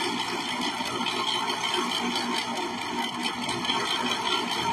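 Electric ice cream maker running, its motor humming steadily as the paddle churns the ice cream mix in the bowl.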